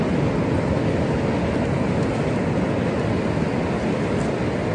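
Steady low rumble of ocean surf on a beach, with no distinct events.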